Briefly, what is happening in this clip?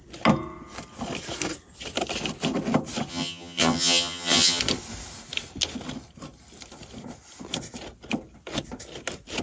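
Scattered clicks, knocks and rustling as a clutch master cylinder is worked against its firewall mount among plastic wiring looms.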